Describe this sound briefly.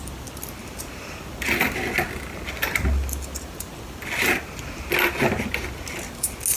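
Coins clinking and tapping against each other and a tabletop in scattered clusters of sharp metallic clicks, with short pauses between them.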